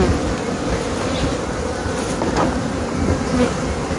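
Honeybees of a wintering colony buzzing faintly and steadily in an opened hive. A couple of light clicks come from handling the hive, about a fifth of a second in and again about two and a half seconds in.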